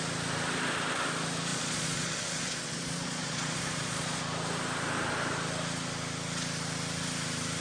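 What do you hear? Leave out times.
Pressure washer spraying a steady hissing jet of water against a truck's body to wash off the dirt.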